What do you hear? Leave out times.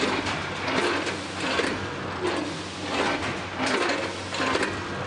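Multihead weigher running: the clatter of corn puff snacks feeding through its stainless-steel pans and weigh hoppers, with hopper gates clacking in a quick regular rhythm over a steady machine hum.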